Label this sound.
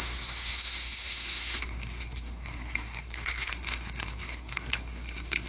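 balloon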